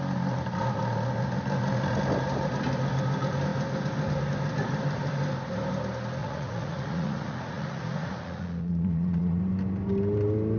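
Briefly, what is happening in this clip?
Ferrari F430's V8 engine started in a repair shop.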